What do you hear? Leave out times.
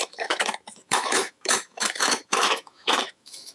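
Plastic miniature bases and figures clicking and scraping against each other and the plastic deck box as they are tucked in by hand: a run of small, irregular clicks.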